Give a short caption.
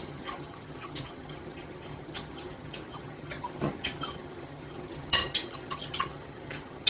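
Chopsticks and a fork clicking and tapping now and then against plates and a foil tray while fried chicken gizzards are eaten.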